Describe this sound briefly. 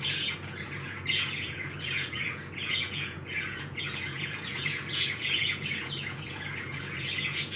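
Pet parakeets chattering and squawking without a break.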